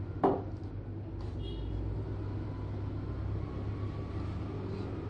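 Steady low hum of café machinery, with two sharp knocks about a second apart at the start and a short faint ringing clink about a second later.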